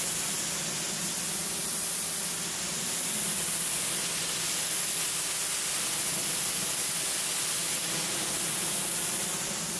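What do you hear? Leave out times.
Pressure washer jet rinsing a vehicle's wall: a steady spray hiss with an even hum underneath.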